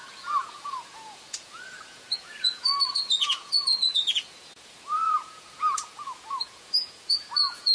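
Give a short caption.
Osprey calling.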